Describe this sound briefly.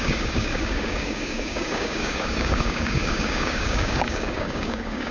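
A mountain bike descending a dirt downhill trail at speed: wind buffeting the microphone over the rumble of knobby tyres rolling on dirt.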